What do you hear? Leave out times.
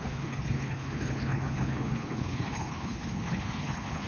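Outdoor ambience: a steady high, thin insect drone over a low hum.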